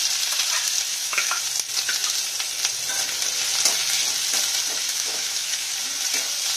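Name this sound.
frying onion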